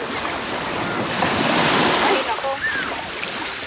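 Small Lake Michigan waves washing in over the shallows and shore, a steady wash that swells to its loudest in the middle.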